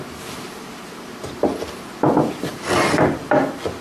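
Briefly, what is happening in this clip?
Wooden knocks and thumps as a slab and boards are handled and set into a plywood router sled.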